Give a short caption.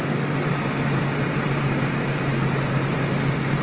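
Single-engine light aircraft's piston engine and propeller running steadily, heard from inside the cockpit with airflow noise over the cabin.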